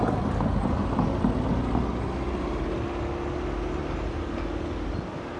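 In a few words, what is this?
freight train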